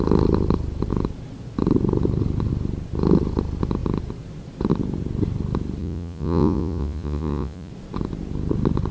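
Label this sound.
cat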